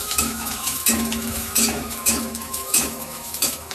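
Steel spatula stirring nuts being lightly fried in oil in a steel kadai: a faint sizzle, with a sharp scrape or knock of metal on the pan about every half second to second.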